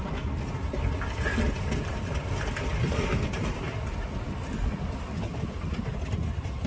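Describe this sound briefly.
Heavy construction machinery working.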